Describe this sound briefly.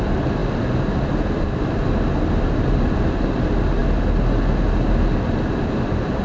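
Steady road and engine noise inside a moving car's cabin.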